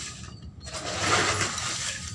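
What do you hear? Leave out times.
Hands handling metal motorcycle engine parts while fitting a cylinder head and its cam chain.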